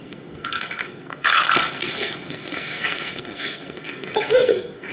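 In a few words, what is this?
toddler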